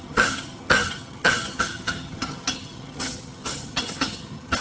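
Farrier's hammer striking a hot steel horseshoe on the anvil and its horn, about two hard blows a second with lighter taps between, each with a short metallic ring.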